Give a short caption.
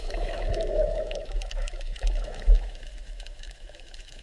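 Muffled underwater water noise from a submerged camera: a faint, steady wash with a few gurgling sloshes.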